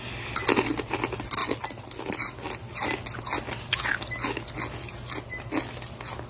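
Two people crunching and chewing Takis rolled tortilla chips: a quick, irregular run of crisp crunches.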